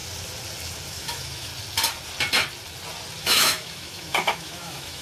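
A metal spoon scrapes and stirs diced pumpkin in a steel kadhai: several short, sharp scrapes against the pan over a low, steady sizzle of the pumpkin cooking on a low flame.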